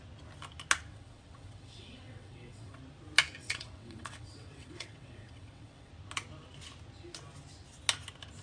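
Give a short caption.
Handling of an earbud charging case and its leather cover.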